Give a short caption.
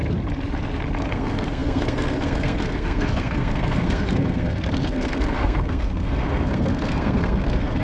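Wind rushing over the microphone and tyre noise on hard-packed dirt as a Specialized Levo electric mountain bike rolls along singletrack, a steady drone throughout.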